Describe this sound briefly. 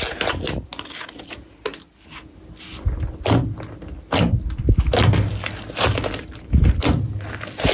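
A large mass of glossy slime being folded and pressed by hand, making irregular sticky pops and clicks with soft thuds.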